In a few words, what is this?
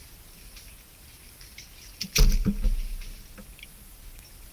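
insect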